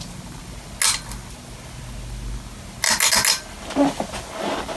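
Ceiling fan pull-chain switch clicking as the fan's chain is pulled: one sharp click about a second in, then a quick run of about four clicks three seconds in.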